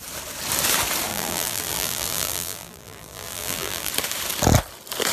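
Crinkling, rustling noise in two stretches, with one sharp loud knock a little before the end.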